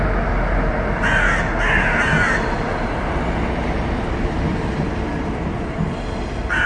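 Passenger train rolling across a railway bridge overhead, a steady rumble that eases slightly as it passes. Over it, loud harsh bird calls come twice a little after half a second in and twice more near the end.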